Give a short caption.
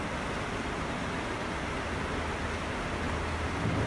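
Steady rain hissing throughout.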